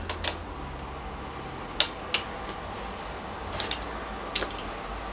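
About ten sharp clicks at irregular intervals, several in close pairs: a click-type torque wrench set to 12 ft-lb breaking over on crankcase bolts that are already tightened, each click signalling a bolt at torque.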